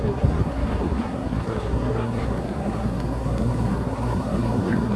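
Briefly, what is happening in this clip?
JCB backhoe loader's diesel engine running while the backhoe arm digs, its pitch rising and falling in spells as the hydraulics take load. Scattered knocks and clacks of the steel bucket striking and scraping rocks and rubble come through.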